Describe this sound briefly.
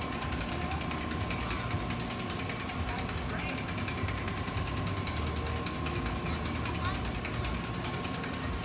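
Family roller coaster train rolling slowly along its tubular steel track through the station, a steady mechanical clatter over a low rumble.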